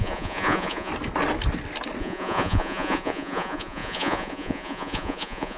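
Mountain bike rolling over loose gravel and stones on a dirt trail: tyres crunching, with the bike rattling in irregular clicks and knocks.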